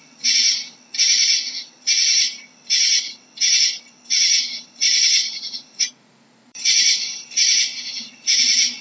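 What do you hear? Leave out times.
Katydid calling.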